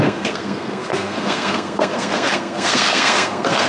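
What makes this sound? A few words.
groundbait mixing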